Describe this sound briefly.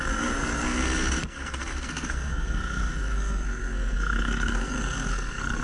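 Yamaha YZ250's two-stroke single-cylinder engine revving up and down continually as the dirt bike is ridden over rough trail. Wind rumble on the bike-mounted microphone and clatter from the bumps run underneath.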